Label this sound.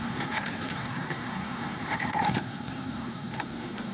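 car interior lid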